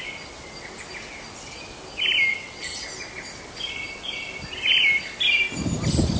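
Birds chirping outdoors: a series of short, high chirps, one every half second or so. A low rumble comes in near the end.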